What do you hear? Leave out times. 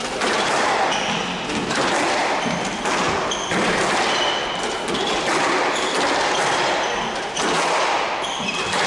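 Squash rally: the ball struck by the rackets and hitting the walls in a quick series of sharp thuds, with short high squeaks from the players' shoes on the wooden court floor.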